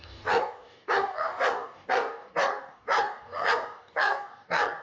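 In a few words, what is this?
dog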